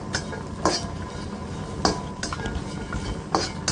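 Spatula scraping and knocking against a nonstick wok while stir-frying strips of Chinese sausage dry, with no oil. There are about half a dozen sharp clacks at irregular spacing over a low steady background.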